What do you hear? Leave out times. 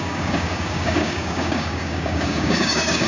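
Loud freight train of tank cars and covered hopper cars rolling past at steady speed, the steel wheels clattering in a repeating clickety-clack over the rail joints and the crossing tracks, over a continuous rumble.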